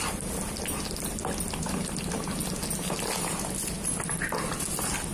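Thick butter chicken gravy bubbling in a pan while a wooden spatula stirs it: soft, irregular wet plops and squelches.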